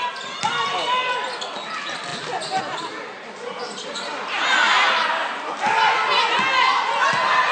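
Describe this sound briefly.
Basketball game in a large gym: a ball dribbling on the hardwood floor, with players and spectators calling out in the echoing hall.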